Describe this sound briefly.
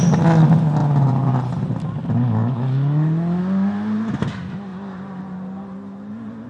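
A small rally car's engine revving hard up through the gears, its pitch climbing and dropping back at each shift.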